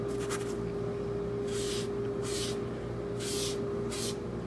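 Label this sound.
cotton pad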